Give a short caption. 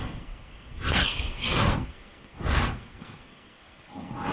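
Unprocessed microphone take of a person making breathy, whooshing mouth sounds in about a dozen short swells. It is the raw vocal performance that drives a cloth-movement Foley plugin, heard here without the processing.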